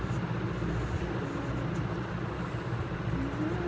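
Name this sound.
pencil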